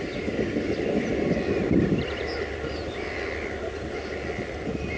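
Small birds chirping and twittering, with short rapid trills, over a low rumble that fades out about two and a half seconds in.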